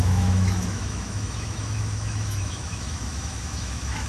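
A low, steady engine hum that starts abruptly and slowly fades.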